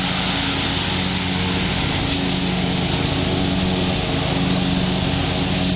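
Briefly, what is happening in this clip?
Steady outdoor noise: a constant hiss with a low mechanical hum underneath and wind buffeting the microphone.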